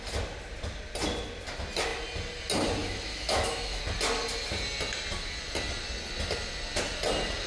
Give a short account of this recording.
constructions on nearby roof, hammering of an old facade